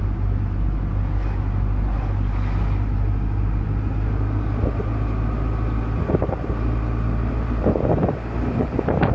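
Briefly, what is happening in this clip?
A motor vehicle's engine and road noise heard from inside the cabin while driving, a steady low drone.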